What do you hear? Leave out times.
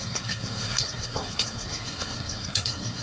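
Eating by hand from steel plates: scattered small clicks, scrapes and chewing smacks of fingers working rice and curry. Under them a steady, fast cricket trill and a low hum.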